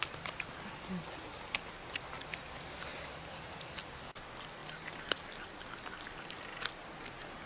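Eating sounds: scattered small clicks, cracks and smacks from hands tearing steamed duck apart and mouths chewing, over a steady high-pitched drone in the background.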